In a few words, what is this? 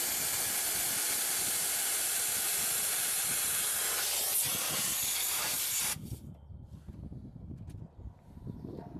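compressed air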